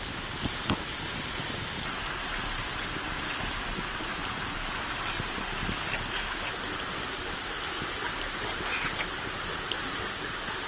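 Open wood fire burning with a steady hiss and scattered crackles, with one sharp pop about half a second in.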